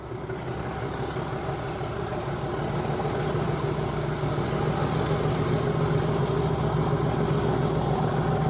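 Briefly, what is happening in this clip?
Diesel locomotive engine working hard under heavy throttle while hauling a passenger train.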